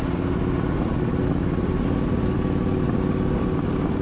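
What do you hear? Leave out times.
Motorcycle riding at road speed, its engine running under heavy wind rush on the microphone.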